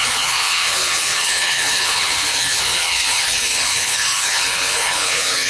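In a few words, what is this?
electric shaver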